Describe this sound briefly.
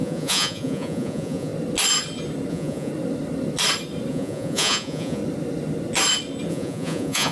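Hand hammer striking a blacksmith's cutter held against red-hot steel in a vise, cutting a line into the hot metal.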